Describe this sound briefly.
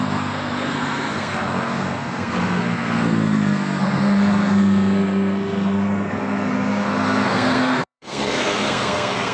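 Road traffic passing close by: buses, cars and motorbikes driving past.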